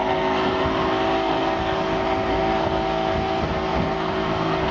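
Outboard motor running steadily at speed on a 1963 MFG runabout, its tone holding level, over the rush of wind and water from the hull and the churning wake.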